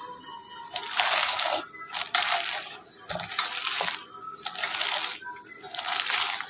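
Fresh spinach leaves being pressed and tossed by hand with gram flour in a steel bowl: five rustling strokes about a second apart.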